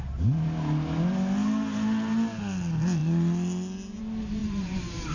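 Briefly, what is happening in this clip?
Historic rally cars driven hard one after another, their engines revving up and dropping back with each gear change. The sound breaks off abruptly between passes.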